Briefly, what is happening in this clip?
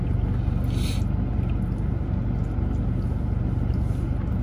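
Steady low hum of a car engine idling, heard inside the cabin.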